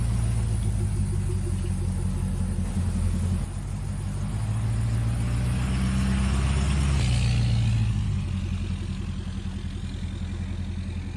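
A Ford 6.7-litre Power Stroke V8 turbo-diesel idling: a steady, even low rumble that shifts slightly in tone a couple of times.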